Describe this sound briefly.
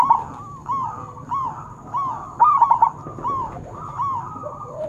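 Zebra dove (perkutut) cooing.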